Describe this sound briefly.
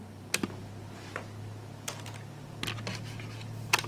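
Irregular single clicks from a Lenovo ThinkPad E545 laptop's keys and buttons as it is operated.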